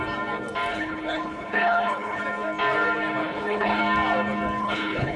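Church bells ringing, a fresh strike about once a second, their long tones overlapping and hanging on between strikes.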